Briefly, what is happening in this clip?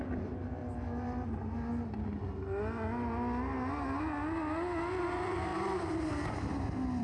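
A 1000cc winged mini sprint car's motorcycle engine running laps on a dirt oval.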